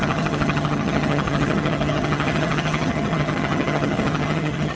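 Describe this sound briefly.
Miniature model engine running steadily and spinning a small helicopter rotor, a continuous buzzing whir.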